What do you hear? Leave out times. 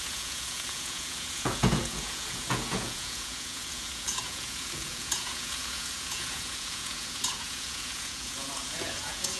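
Sliced sausage, onion and bell pepper sizzling in a wok, with a steady frying hiss as metal utensils scrape and click against the pan during stirring.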